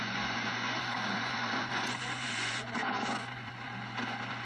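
Shortwave static and hiss from a Yaesu FRG-7 receiver's loudspeaker as the main dial is tuned across the band. There are brief chirps of tone near the start and a short louder burst of noise about three seconds in.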